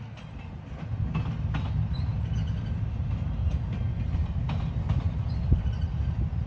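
Freight train cars rolling past: a steady low rumble with scattered clicks and clunks of the wheels over the rail joints.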